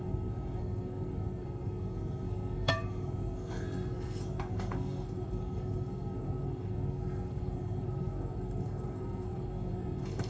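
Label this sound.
spoon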